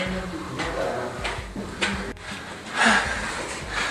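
Footsteps climbing concrete stairs at a steady pace, about one step every 0.7 seconds, over a low rumble from the camera being carried.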